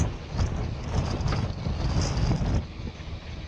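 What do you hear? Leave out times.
Steady engine and road rumble heard from inside a vehicle driving behind an army truck convoy.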